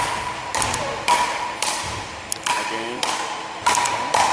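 Frescobol paddles hitting the ball back and forth in a quick rally. Each hit is a sharp crack, coming about every half second to a second, and each echoes briefly in the sports hall.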